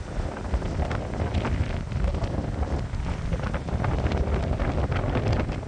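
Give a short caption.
Strong storm wind buffeting the microphone in uneven gusts, over the rush of heavy surf breaking and churning across rocks.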